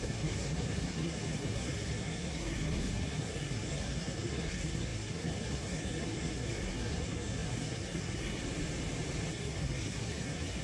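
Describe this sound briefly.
Steady cabin noise of a car driving at road speed: engine and tyre drone with a low hum, unchanging throughout.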